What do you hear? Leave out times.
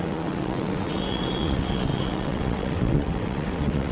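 Steady low city background rumble of street traffic, with wind on the microphone and a steady low hum underneath.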